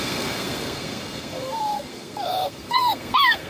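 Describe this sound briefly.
A dog whining and whimpering in short, high cries that bend up and down, in clusters.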